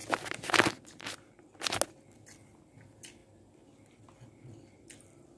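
Close-up crunching and chewing of crunchy food: a few loud crunches within the first two seconds, then quieter small crunches.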